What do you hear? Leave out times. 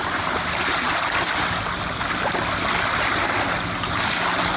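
Small waves lapping in shallow water at the shoreline, with wind on the microphone.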